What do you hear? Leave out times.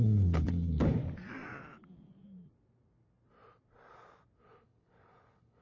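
A person's loud, wavering groan with a few sharp knocks.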